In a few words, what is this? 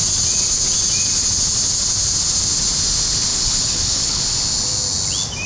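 insects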